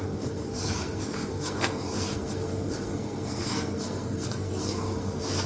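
Fingers rubbing and scraping whole-wheat flour against a steel plate in faint, repeated strokes, working oil into the flour until it crumbles like breadcrumbs.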